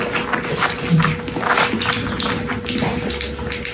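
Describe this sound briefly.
French bulldog puppies licking and lapping soft food off silicone lick mats: a faint, irregular run of wet smacks and clicks.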